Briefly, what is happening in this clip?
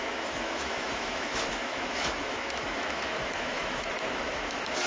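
Steady whir of cooling fans from running rack servers in a server room, with a few light clicks scattered through it.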